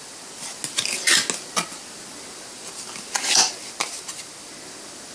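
Topps Force Attax trading cards handled by hand and flicked from one to the next: a few short crisp clicks and rustles about a second in, and a sharper snap of card stock about three and a half seconds in.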